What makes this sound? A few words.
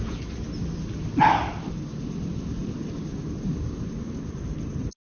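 insects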